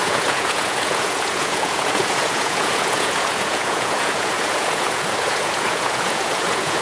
種瓜坑, 成功里, 埔里鎮 - Brook
Brook, In the river, stream
Zoom H2n MS+XY